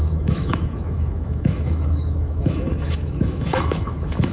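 A tennis ball is bounced a few times on a hard court, each bounce a short click. Then comes a loud pop of the racket strings striking the ball on a serve, about three and a half seconds in.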